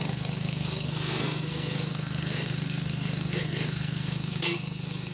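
An engine idling steadily, a low even hum throughout, with a brief sharp knock about four and a half seconds in.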